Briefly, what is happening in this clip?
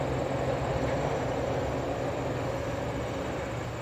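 A freight train rumbling over a steel trestle.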